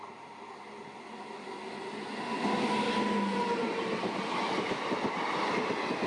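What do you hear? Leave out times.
Passenger train hauled by a WAP-7 electric locomotive, approaching and growing louder.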